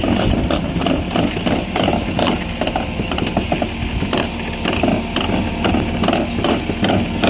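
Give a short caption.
Case TV450 compact track loader travelling with a loaded pallet on its forks: the diesel engine runs steadily under a rapid rattling clatter from the rubber tracks and undercarriage.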